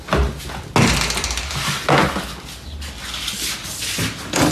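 Sharp knocks and clatter, the loudest about a second in and another about a second later, then clicks near the end as a door knob is turned and the door opened.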